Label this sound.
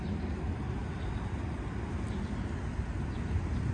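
background noise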